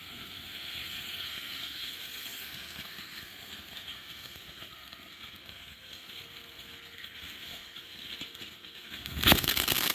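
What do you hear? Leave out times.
Ground firework fountain burning with a steady hiss.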